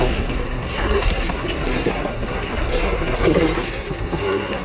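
Shallow stream water swishing and lapping around the legs of people wading in it, over a low rumble of wind on the microphone.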